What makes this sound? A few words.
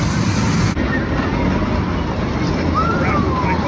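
roller coaster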